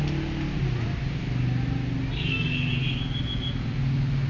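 Outdoor background: a steady low, motor-like drone, with a bird chirping for about a second partway through and again briefly near the end.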